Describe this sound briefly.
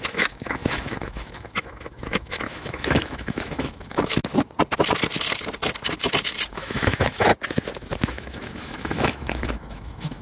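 Irregular clicks, scrapes and knocks of hand tools and metal parts being handled during car repair work.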